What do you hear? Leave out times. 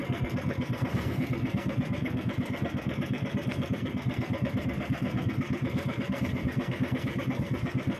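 Engine of a motorized bangka (outrigger boat) running steadily under way, with a fast, even putter that does not change.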